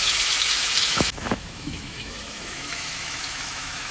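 Onion-tomato masala sizzling in oil in a kadai. About a second in, two short knocks come and the sizzle drops to a quieter, steady bubbling.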